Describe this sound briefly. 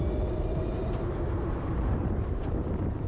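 Electric motor of a converted electric dirt bike whining on the move.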